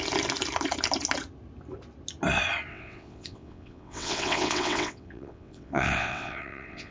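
A person slurping soup from a bowl held to the lips, in three long draws with a short sound about two seconds in.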